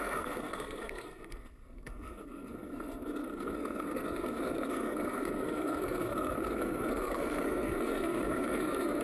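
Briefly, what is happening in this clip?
Homemade wooden gravity go-kart rolling fast down a tarmac lane: a steady rumbling road noise of its wheels on the asphalt.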